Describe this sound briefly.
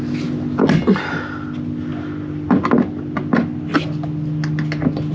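Hammer tapping on a nail punch to knock copper nails out of a wooden boat's frames: irregular sharp metal taps, some close together, with a steady low hum underneath.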